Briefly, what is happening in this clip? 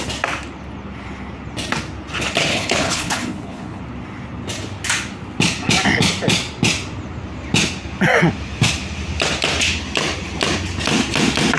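Paintball fire.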